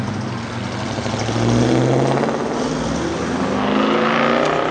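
Car engines accelerating past, the engine note rising in two swells, the second and higher one as a car passes close about four seconds in.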